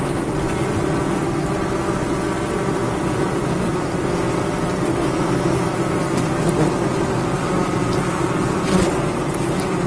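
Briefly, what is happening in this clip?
Many honey bees buzzing together in a steady drone of overlapping, wavering tones.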